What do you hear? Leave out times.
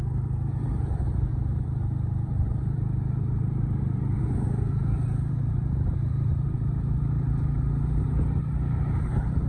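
Motorcycle engine running steadily as the bike is ridden.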